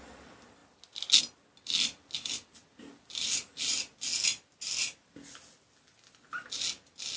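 Straight razor scraping stubble off a lathered cheek in about a dozen short, separate strokes, each a brief high rasp.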